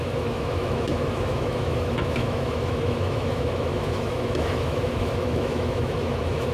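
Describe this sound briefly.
Tteokbokki simmering and sizzling in a frying pan as it is stirred with a spatula, which taps against the pan now and then, over the steady hum of a kitchen extractor fan.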